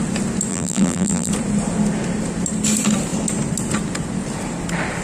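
Metal clicks and clinks as the steel lever arms and hub of a milling machine's quill feed lever are fitted back on by hand, with two louder knocks about one and three seconds in. A steady low hum runs underneath.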